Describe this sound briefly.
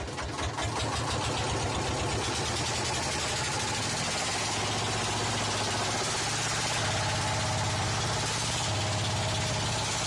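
Wooden river boat's inboard engine thumping at idle.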